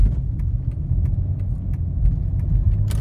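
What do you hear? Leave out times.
Inside the cabin of a 2006 Chrysler 300 driving slowly: a steady low rumble from its 3.5-litre V6 and the tyres, with a few short clicks.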